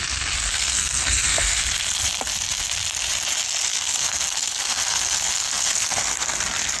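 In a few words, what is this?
frying pan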